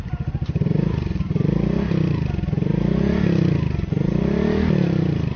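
Honda Click Game Changer scooter's single-cylinder four-stroke engine, breathing through an aftermarket Akrapovic slip-on exhaust. It idles, then from about a second in is revved several times, each rev rising and falling back. It sounds very loud.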